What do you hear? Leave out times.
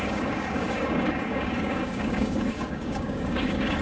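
Small motor launch under way: its engine runs at a steady drone, with water rushing past and wind buffeting the microphone.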